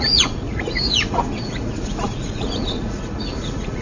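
Month-old chicken chicks calling: two loud, downward-sliding calls in the first second or so, typical of a chick's distress call while it is held, then fainter short high peeps from the flock.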